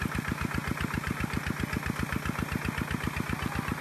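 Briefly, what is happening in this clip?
Single-cylinder diesel engine of a Kubota two-wheel walking tractor running steadily with a rapid, even chugging, while the tractor is stuck in deep paddy mud with its cage wheels churning.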